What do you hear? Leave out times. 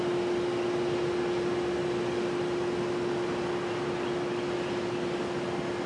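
Komatsu PC490 long-reach demolition excavator running steadily under work, its engine and hydraulics giving an even drone with one constant hum.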